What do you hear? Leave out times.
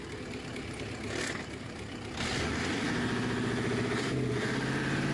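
Big modified long-tail boat engine running at low revs.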